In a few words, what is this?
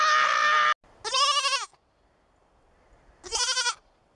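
goat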